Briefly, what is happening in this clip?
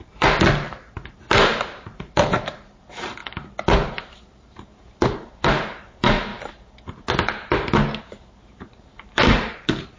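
Chef's knife chopping a bar of dark chocolate on a cutting board.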